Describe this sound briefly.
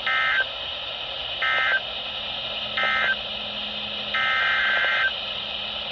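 NOAA Weather Radio Emergency Alert System tones played through a Midland weather radio's speaker.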